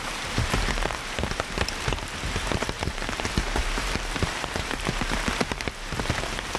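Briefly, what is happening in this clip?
Heavy rain falling steadily, a dense patter of many drops striking surfaces without a break.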